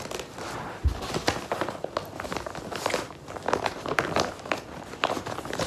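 Sheet of paper being folded in half and creased by hand: soft crinkling with scattered sharp crackles.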